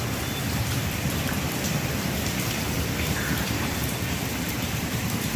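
Steady rain falling on standing floodwater, a continuous even hiss with a deep rumble beneath it.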